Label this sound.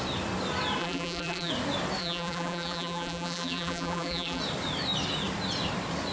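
bird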